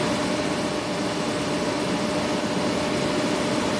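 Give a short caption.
Cooling fan of a powered-up Sankyo SC3200 robot controller running, heard up close at its vent grille: steady rushing air with a faint steady hum.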